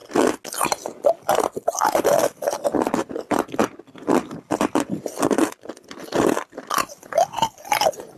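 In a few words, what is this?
ice chewing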